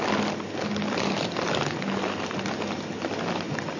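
Plastic spice packets crinkling and rustling as they are rummaged through in a wicker basket, an irregular run of small crackles.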